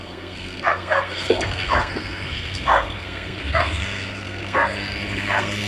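A dog barking repeatedly, about one bark a second, with a quick double bark early on, over a steady low hum.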